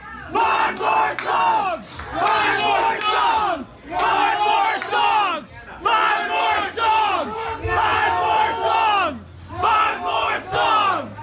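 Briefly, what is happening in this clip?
Crowd of many voices shouting and yelling in a loud, continuous stretch between songs, with no instruments playing and a low steady hum underneath.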